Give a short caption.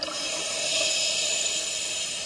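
A scuba diver breathing through a regulator underwater.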